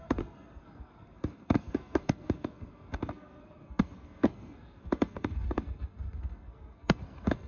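Aerial firework shells bursting in rapid, irregular succession: many sharp bangs, often in quick clusters, with a low rumble between them.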